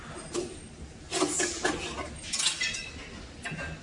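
A large knife chopping through a fish fillet onto a wooden cutting board: about four separate chops, some with a short metallic clink of the blade.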